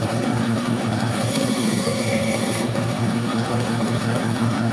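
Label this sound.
bandsaw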